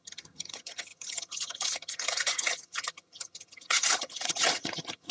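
Wrapper of a 2013-14 Panini Contenders hockey card pack crinkling and tearing as it is opened by hand, a quick run of small crackles that grows loudest about four seconds in.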